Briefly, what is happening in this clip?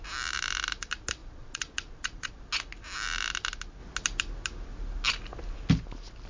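Stiff organza ribbon petals crinkling and rustling in short bursts as they are handled and pressed together.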